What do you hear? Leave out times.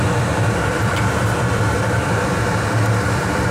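Steady low fan hum, with a few light clicks.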